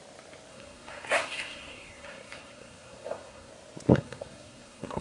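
A woman's short, high pained whimper and mouth breathing as she reels from a bite of extremely hot sauce, with a soft knock about four seconds in and a few small mouth clicks near the end.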